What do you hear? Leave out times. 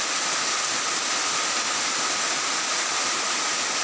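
Heavy rain falling steadily on tiled roofs, an even rushing hiss that does not let up. Two faint, steady high tones run through it unchanged.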